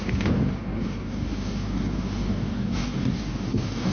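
Steady low hum of a car idling, heard inside the cabin, with two short knocks about three seconds in and shortly after.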